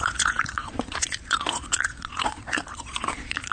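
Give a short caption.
Close-up chewing of soft sugar-coated Fini gummy jelly candy: irregular wet, squishy mouth clicks and smacks, recorded close to a binaural microphone.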